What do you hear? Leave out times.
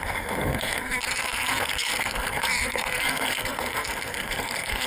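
Gloved hands handling loose pieces of a cut-out wooden dome panel: scattered sharp clicks, taps and scraping.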